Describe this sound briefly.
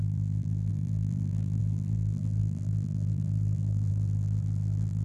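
Toyota Supra MK4 twin-turbo straight-six engine idling steadily, with no revving.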